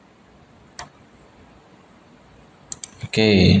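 Isolated sharp clicks from computer input devices: one about a second in, then two close together near three seconds. After that a man starts speaking.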